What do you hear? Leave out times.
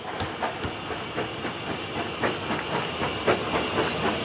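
Hunslet saddle tank steam locomotive running light past at low speed.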